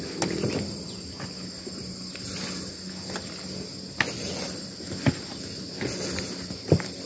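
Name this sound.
footsteps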